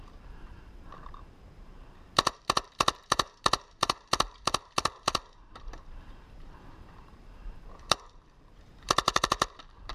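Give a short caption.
Tippmann 98 Custom paintball marker firing on full-auto.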